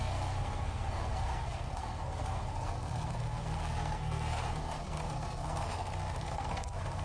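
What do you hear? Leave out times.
Electroacoustic drone from a live sonic-arts piece.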